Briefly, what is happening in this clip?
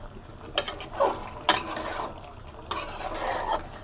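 A metal spatula stirs ghee into a thick jackfruit and shrimp curry in an aluminium pot, in a series of scraping strokes against the pot.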